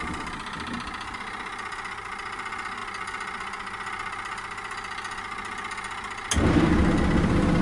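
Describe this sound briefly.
Imperial 18 kg twin-tub washing machine being set up for a rinse: water pours into the wash tub after a few small handling knocks.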